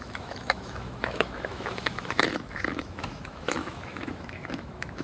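Goat taking a treat from a gloved hand and chewing it: a run of sharp, irregular crunching clicks, busiest from about a half to three and a half seconds in.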